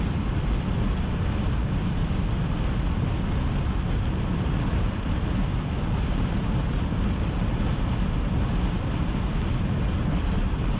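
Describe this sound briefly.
Steady road and wind noise of a car driving at speed, heard from inside the cabin: a loud, even rush, deepest in the low range.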